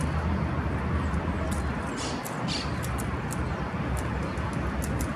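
Outdoor ambience: a steady low rumble of distant city traffic, with many short, very high-pitched ticks scattered throughout and two brief hissy bursts around the middle.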